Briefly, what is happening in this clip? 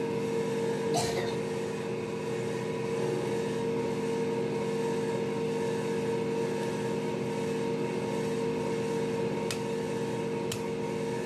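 A large knife chopping chicken into pieces on a wooden block: about ten sharp, separate chops spaced irregularly. Under them a motor runs with a steady loud hum.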